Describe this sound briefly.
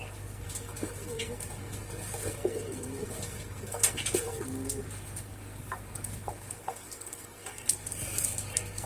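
Domestic pigeon cooing.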